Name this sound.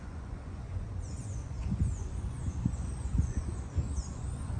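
bird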